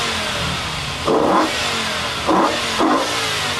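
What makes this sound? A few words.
car engine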